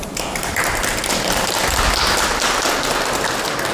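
Audience applauding, the clapping thinning out near the end.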